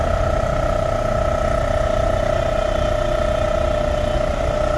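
A steady, unbroken mechanical hum with a low rumble underneath.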